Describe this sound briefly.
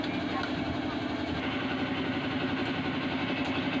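A motor running steadily with an even hum, its pitch holding level throughout, with voices talking underneath.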